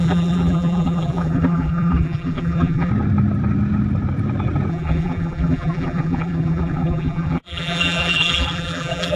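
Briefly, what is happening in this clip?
Steady engine and road rumble heard inside a moving passenger van.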